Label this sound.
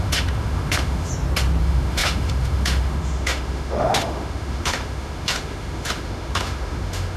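hoe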